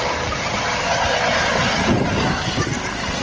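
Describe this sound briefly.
Helicopter descending to land, its rotor and engine noise loud and steady.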